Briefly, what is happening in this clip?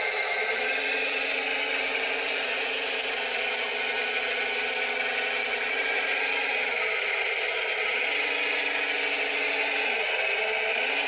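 Radio-controlled scale Cat 966 wheel loader's motors and gearing whining and rattling as it drives to and fro grading dirt. The motor tone drops briefly and picks up again several times as the loader stops and changes direction.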